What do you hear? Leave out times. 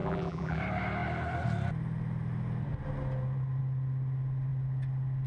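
A V8-engined BMW E46 M3 drift car revving hard through a drift, its engine pitch sweeping up and down again and again over the hiss of spinning, skidding tyres.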